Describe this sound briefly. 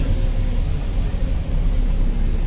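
Volvo Caio Procity city bus under way: its diesel engine running with a steady low road rumble, the engine note shifting up and down, and a few light rattles.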